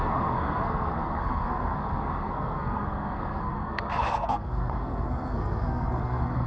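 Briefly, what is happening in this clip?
City street traffic: a steady wash of passing cars.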